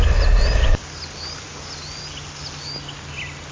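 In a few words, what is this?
rumble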